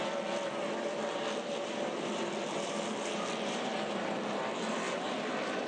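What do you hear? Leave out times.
Several NASCAR stock cars' V8 engines running together at low speed: a loud, steady drone with many pitches shifting against each other.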